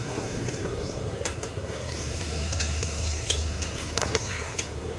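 Scattered small clicks and smacks of someone eating sour tamarind: lips and tongue smacking on the sour pulp, and a metal spoon clicking against a small ceramic bowl.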